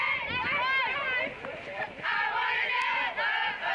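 Cheerleaders shouting a cheer, several high voices yelling together, with a brief dip about halfway through.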